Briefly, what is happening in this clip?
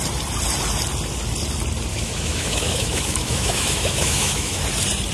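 Ship's engine running with a steady low drone under the even hiss of water and wind.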